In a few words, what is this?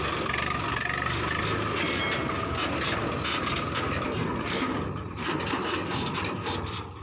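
tractor engine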